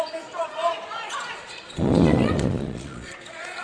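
A basketball bouncing on a hardwood gym floor during play, with faint voices in the hall. About halfway in, a sudden burst of noise starts and fades over about a second.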